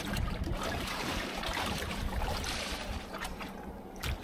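Water trickling and lapping around a small fibreglass boat, under a faint steady hum, with one sharp knock on the boat's fibreglass about four seconds in.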